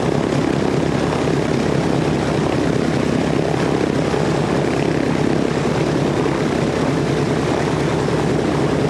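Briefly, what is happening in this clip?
Grumman TBM-3E Avenger's Wright R-2600 fourteen-cylinder twin-row radial engine running steadily at low power on the ground, propeller turning, with a dense rapid firing beat that holds an even pitch and level throughout.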